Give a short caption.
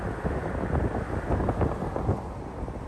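Wind buffeting the microphone over the low rumble of road noise in a moving Ford Bronco.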